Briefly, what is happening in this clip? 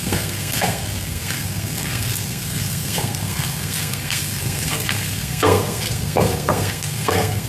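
Wooden spatula stirring onions and chili powder frying in a wok, with a soft sizzle.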